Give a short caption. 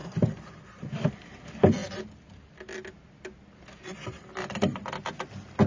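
Irregular clicks, knocks and scrapes of hands and tools working on the underside of a car around the fuel tank.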